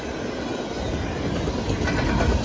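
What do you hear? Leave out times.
Freight train of open-top hopper cars rolling past close by.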